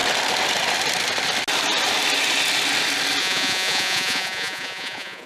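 A small electric food processor running, its blade chopping dried jerky into powder. The steady motor-and-blade noise starts suddenly, runs evenly, and fades out near the end.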